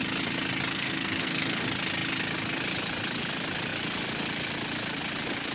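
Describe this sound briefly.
Motor of a rabeta long-tail river canoe running steadily under way, a constant loud drone.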